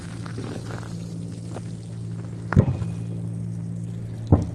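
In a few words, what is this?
knocking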